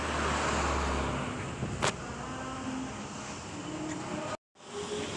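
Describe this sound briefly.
Street ambience with traffic noise.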